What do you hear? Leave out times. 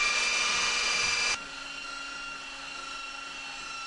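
A small electric motor running with a steady high whine made of several tones.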